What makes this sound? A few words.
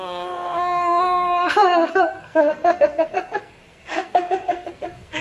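laughter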